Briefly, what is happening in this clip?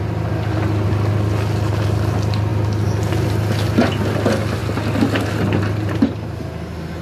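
JCB 3DX backhoe loader's diesel engine running steadily under load while the backhoe digs stony earth, with scattered knocks and scrapes of the bucket among the stones.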